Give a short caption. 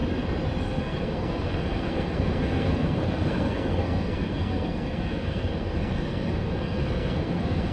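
Freight cars of a long Norfolk Southern mixed freight train rolling past, with a steady rumble of steel wheels on rail that swells and fades as cars go by and a clickety-clack over rail joints.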